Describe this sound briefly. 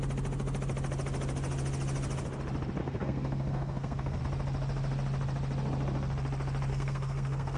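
Helicopter in flight with its doors open, heard from in and around the cabin: a steady low drone of rotor and engine over the rush of wind.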